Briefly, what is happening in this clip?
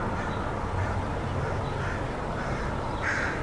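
Birds calling repeatedly.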